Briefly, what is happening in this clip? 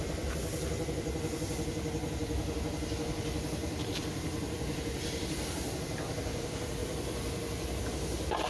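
A diesel engine idling steadily, a low even rumble with a fluttering hum.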